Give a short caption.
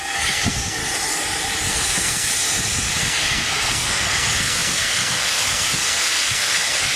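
Double-headed steam locomotives starting a train.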